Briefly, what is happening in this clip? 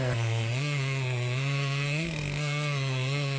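Gas chainsaw running at full throttle while cutting into the base of a large standing tree, its engine pitch wavering as it loads down in the cut.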